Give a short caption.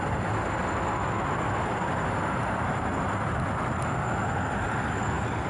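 Road traffic: the tyre and engine noise of passing vehicles, swelling and fading several times as they go by.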